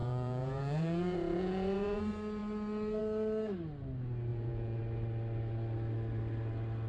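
Small two-stroke scooter engine revving: the pitch climbs over the first two seconds, holds high, then falls back sharply about four seconds in and runs on at a steady lower pitch.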